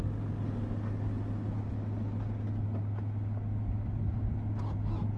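Four-wheel-drive SUV engine running at low, steady revs as it crawls through soft dune sand: a constant low hum that neither rises nor falls.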